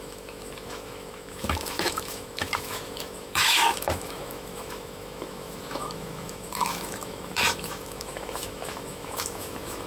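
Eating close to the microphone: a metal utensil clicking and scraping on a plate while scooping up noodles, with a few sharp clicks and one louder, longer scrape in the first half, then softer chewing sounds.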